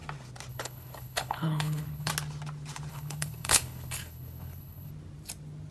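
Planner sticker sheets handled and a sticker peeled from its backing: scattered light paper ticks and crinkles, one sharper click about three and a half seconds in, over a steady low hum.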